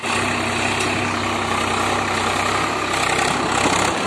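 Swaraj 744 XT tractor's diesel engine running steadily with a deep even hum; about four seconds in the lowest part of the note drops away.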